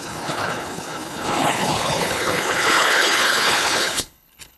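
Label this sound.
welding torch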